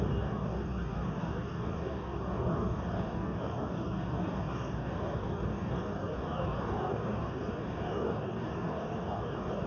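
A steady, low background rumble with no distinct events.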